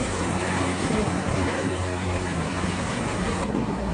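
Small motorboat engine running steadily as the boat moves through floodwater, with wind on the microphone and water rushing past.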